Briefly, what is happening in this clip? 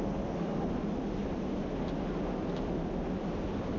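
Wind rumbling steadily on the microphone over a constant low hum.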